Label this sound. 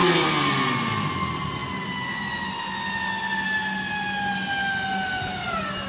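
motorcycle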